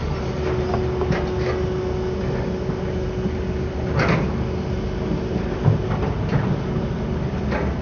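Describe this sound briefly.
Kobelco SK200 long-reach excavator working.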